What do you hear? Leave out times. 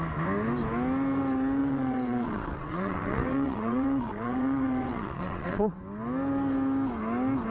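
Ski-Doo Freeride 146 snowmobile's turbocharged two-stroke engine under way, its pitch climbing and falling with each throttle change.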